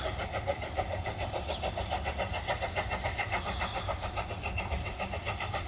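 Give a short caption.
A train running away into the distance, its rhythmic rumble slowly fading.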